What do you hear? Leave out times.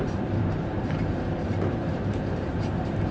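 A steady low hum.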